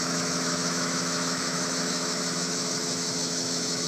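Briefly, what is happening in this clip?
A few light knocks.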